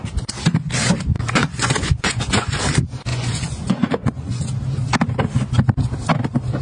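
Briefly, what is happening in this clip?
Metal pet-food tins being set down, stacked and slid into rows on a shelf: many small irregular clinks, knocks and scrapes over a steady low hum.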